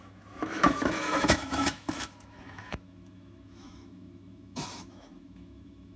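A steel scraper scraping and rasping through fine coal ash in a boiler's metal ash pan, starting about half a second in, with a sharp metal click and one more short scrape later, over a steady low hum.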